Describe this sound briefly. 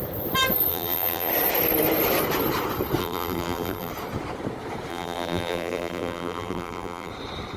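Road traffic passing close by on a wet road.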